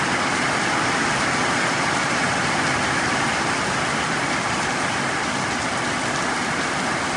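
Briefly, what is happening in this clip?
Heavy rain pouring steadily onto foliage and puddled ground, a dense even hiss.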